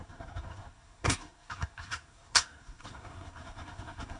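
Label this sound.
drill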